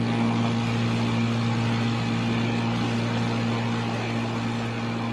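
Small boat outboard motor running at a steady speed, an even low hum that grows slightly fainter near the end.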